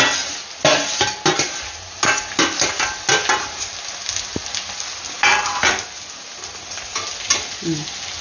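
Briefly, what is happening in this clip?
Sliced onions and carrots sizzling in oil in an aluminium kadai, while a spatula and the steel plate scrape and knock against the pan in quick, irregular strokes.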